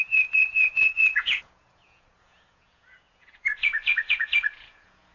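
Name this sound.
bird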